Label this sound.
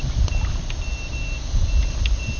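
fish finder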